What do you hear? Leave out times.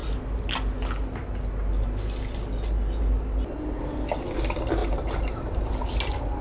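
Handfuls of rice dropped into boiling liquid in an aluminium pressure cooker, making small irregular splashes and clicks.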